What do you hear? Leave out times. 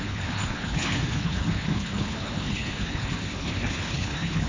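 Bulky-fabric spreading machine running as it lays fabric along the cutting table: a steady mechanical running noise with faint irregular clicks and rattling.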